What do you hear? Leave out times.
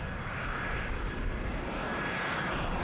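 Boeing KC-767 tanker's twin turbofan jet engines on landing approach, flying low overhead.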